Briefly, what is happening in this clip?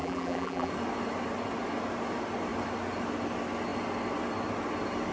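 Startrite Mercury II bench drill running: a steady mechanical hum and hiss.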